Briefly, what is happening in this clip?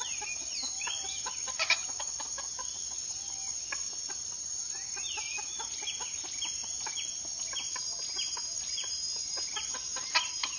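Red junglefowl clucking in several short bursts of sharp calls, over a steady high-pitched drone of insects.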